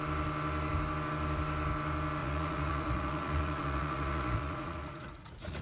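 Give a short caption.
A speedboat's twin outboard motors running flat out, a loud, steady engine drone over the rush of the wake.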